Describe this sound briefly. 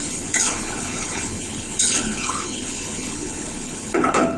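A spatula clinking and scraping against a metal cooking pan as a simmering vegetable curry is stirred, about five separate knocks over a steady sizzling hiss.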